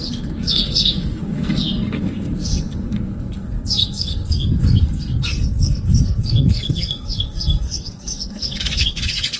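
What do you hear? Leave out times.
Small songbirds chirping, many short high chirps in quick succession, over a low rumble.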